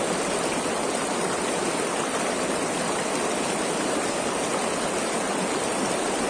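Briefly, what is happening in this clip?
Mountain stream rushing over shallow rock ledges in small white-water cascades: a steady, even rush of water.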